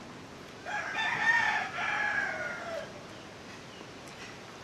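A rooster crowing once, starting about a second in and lasting about two seconds, the call dropping in pitch at the end.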